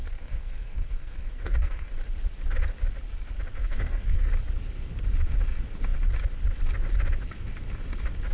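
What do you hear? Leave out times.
Mountain bike ridden fast over a stony trail, heard on a rider-mounted camera: a constant low wind-and-vibration rumble with irregular rattling clicks from the bike and the stones under the tyres.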